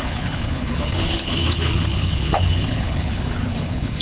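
A motor vehicle's engine running close by in street traffic, a low rumble that swells to its loudest about halfway through. A couple of sharp clicks sound about one and a half seconds in.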